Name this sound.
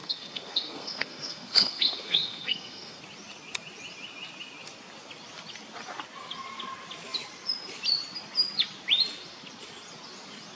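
bird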